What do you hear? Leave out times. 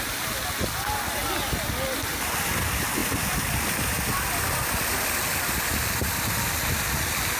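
Fountain jets splashing steadily into a stone basin, with people's voices in the background.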